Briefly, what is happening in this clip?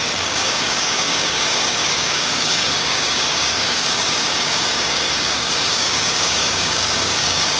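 Loud, steady white-noise hiss, even and unchanging, strongest in the upper range.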